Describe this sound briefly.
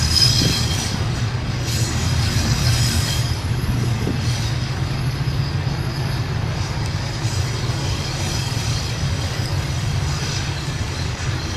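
Double-stack intermodal freight cars rolling past: a steady low rumble of wheels on rail, with high-pitched wheel squeal coming and going as the wheel flanges grind through the curve.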